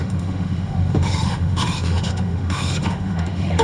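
A ladle stirring thick dal makhani in a nonstick pan, with several short scraping strokes against the pan over a steady low hum.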